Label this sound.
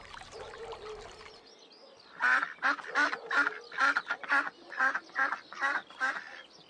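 duck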